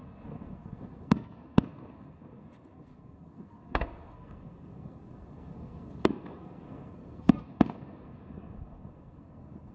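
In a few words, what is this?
fireworks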